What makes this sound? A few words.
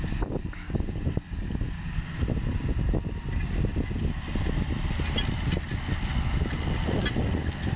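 tractor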